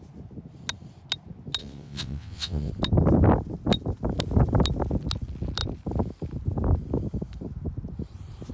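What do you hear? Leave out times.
Handling noise from a phone camera being moved and set in place: bursts of rubbing and rustling against clothing, a bag and loose shale.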